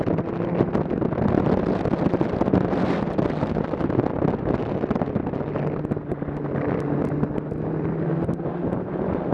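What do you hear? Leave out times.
Snowmobile engine running at a steady cruising speed, its pitch shifting a little, with wind buffeting the microphone.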